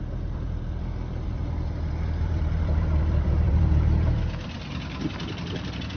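1960 Dodge D100 pickup's engine running as the truck drives up, growing louder until about four seconds in. The engine sound then drops away and a steady, fast rattle takes over.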